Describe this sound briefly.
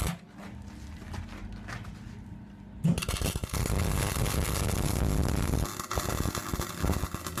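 MIG welding arc crackling and sizzling as the differential's gears are welded solid to lock the diff. It comes in separate beads with short pauses.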